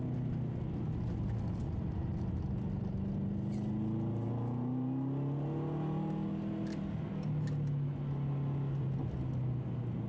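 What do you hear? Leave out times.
Car engine heard from inside the cabin while driving.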